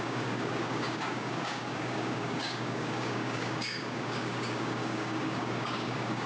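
Steady hum of a busy commercial kitchen, with a scattering of sharp clinks and knocks from metal utensils and dishes.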